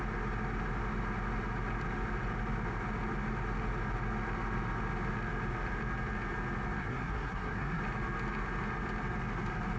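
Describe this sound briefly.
Sling 2 light aircraft's piston engine and propeller running steadily in flight, heard from inside the cockpit, with air rushing over the canopy.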